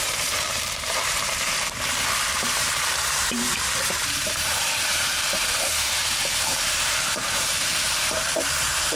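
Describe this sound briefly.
Marinated duck meat sizzling as it fries in hot oil in a karahi, with a metal spatula scraping and clicking against the pan as it is stirred.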